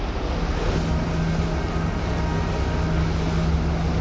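Passing cruise ship running with a steady low drone, joined about half a second in by a steady hum, over wind buffeting the microphone and the wash of water.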